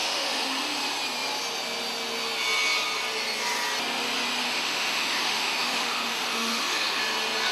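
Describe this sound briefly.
Ryobi BT3100 table saw running through a beveled rip cut.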